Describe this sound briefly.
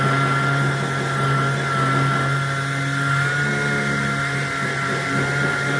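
Dust-extracting orbital sander running against body filler on a car panel.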